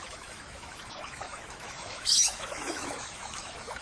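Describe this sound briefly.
Orange-headed thrush (anis merah) singing: a string of short, loud whistled phrases made of quick rising and falling glides and trills, with short pauses between them, over a faint steady hiss.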